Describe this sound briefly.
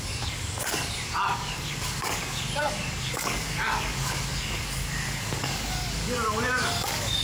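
Badminton rackets striking a shuttlecock during a rally.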